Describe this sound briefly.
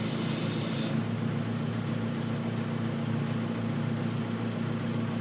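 John Deere compact tractor's diesel engine running steadily, heard from inside the cab.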